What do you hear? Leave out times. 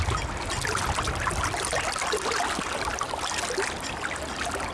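Water trickling and lapping.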